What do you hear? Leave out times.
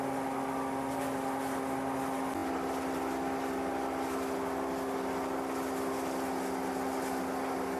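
Electric spice-grinding mill running loud and steady while grinding whole dried red chillies into powder.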